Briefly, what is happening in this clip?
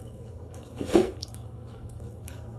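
Close-miked chewing of a mouthful of breakfast food.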